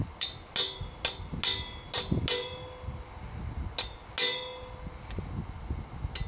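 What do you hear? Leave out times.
Hammer tapping metal on metal, seating headset cups into a bicycle frame's head tube.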